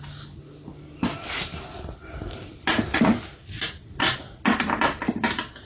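Hex key knocking and clicking against a bolt and the metal mounting plate of an office chair's seat mechanism as it is worked in the bolt, a run of irregular sharp clicks that come faster toward the end.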